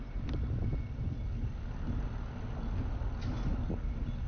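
Wind rumbling on the microphone of a bike-mounted camera while riding along a street, mixed with tyre and road noise, with a few light clicks.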